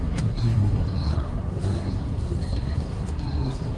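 A bird chirping repeatedly, short high chirps every half second or so with a gap in the first second, over a steady low rumble. A single sharp click sounds about half a second in.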